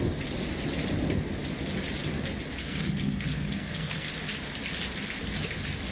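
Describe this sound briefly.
Torrential thunderstorm rain hissing steadily.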